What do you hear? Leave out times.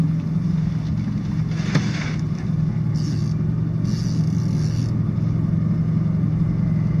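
Boat's outboard motor running steadily at low speed, a continuous low hum.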